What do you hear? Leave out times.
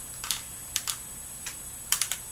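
Irregular light clicks and taps from hot-gluing work: a glue gun and craft pieces being handled. A faint steady low hum runs underneath.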